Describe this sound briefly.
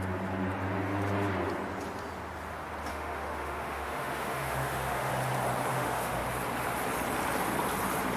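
City street traffic.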